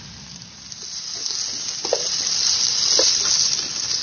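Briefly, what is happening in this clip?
Chicken and sliced onion sizzling as they fry in a small metal camping pan, with sharp clicks of a utensil against the pan as they are stirred.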